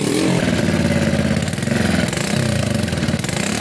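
Motorcycle engine idling, its exhaust passing a homemade valve made from a carburettor choke butterfly worked by an electric door-lock actuator. The exhaust note shifts briefly about halfway through as the valve is switched.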